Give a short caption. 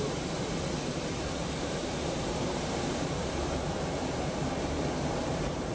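Steady rushing rumble of a moving steam-hauled train, heard from a carriage window.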